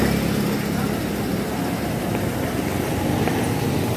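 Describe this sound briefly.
Street traffic noise.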